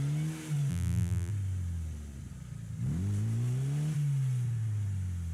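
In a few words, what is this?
car engine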